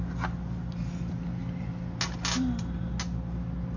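A steady low room hum runs throughout, with a few short, light clicks and rustles, the loudest about two and a half seconds in.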